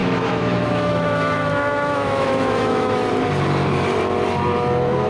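Superbike racing motorcycle engine running hard, its pitch drifting slowly down over a few seconds. The level drops suddenly near the end.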